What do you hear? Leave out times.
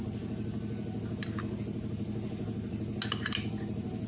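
A few light clicks and taps of a steel spoon against a steel cooking pot and a ceramic cup as food colour is dabbed onto the rice.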